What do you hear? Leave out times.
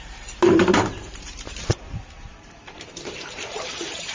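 Water scooped with a plastic bucket from a concrete water tank and poured out, splashing in long runs broken by short pauses.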